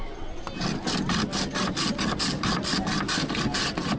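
Ice being scraped or broken up by hand for the drinks: quick rhythmic scraping strokes, about five a second, after a single sharp click near the start.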